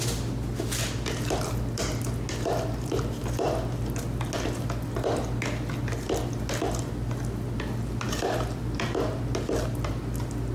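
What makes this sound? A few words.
spatula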